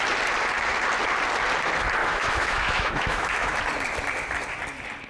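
Audience applauding, fading away over the last two seconds and cutting off abruptly near the end.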